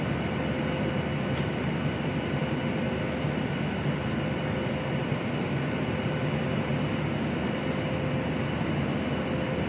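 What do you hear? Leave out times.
Steady jet engine and airflow noise heard inside the cabin of a Boeing 737 at cruise: a constant deep rush with a few faint steady tones running through it.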